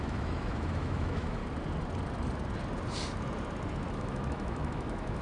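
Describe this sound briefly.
City road traffic heard from a moving bicycle, with a steady low rumble of wind on the microphone.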